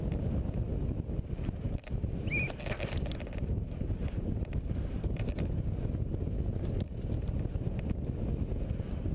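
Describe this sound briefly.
Helmet-mounted camera audio of a downhill mountain bike at race speed on a rough dirt trail: steady, heavy wind buffeting on the microphone mixed with the rumble and rattle of the bike over the bumps.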